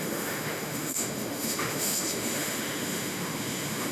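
A white wristband being slid off a wrist: faint handling rustle, with one sharp click about a second in and a few lighter clicks and crinkles around two seconds in.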